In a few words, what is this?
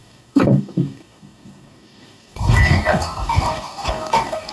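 goat bells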